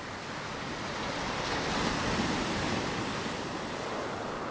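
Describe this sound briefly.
Sea surf washing and breaking, with wind on the microphone.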